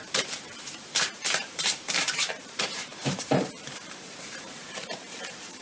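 A deck of oracle cards being shuffled by hand: a quick run of crisp card slaps and flicks, then a duller knock about three and a half seconds in, after which only faint light handling is heard.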